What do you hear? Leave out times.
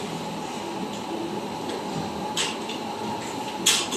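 Steady indoor background noise with a faint constant hum, broken by a handful of short sharp clicks and knocks.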